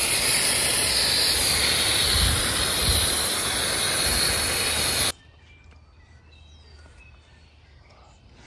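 Garden hose spraying water: a loud, steady hiss that cuts off suddenly about four and a half seconds in, after which faint bird chirps sound over quiet outdoor background.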